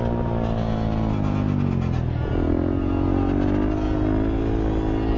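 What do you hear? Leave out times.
Suzuki DRZ400SM supermoto's single-cylinder four-stroke engine running under load.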